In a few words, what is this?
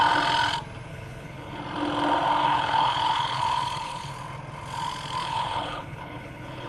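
wood lathe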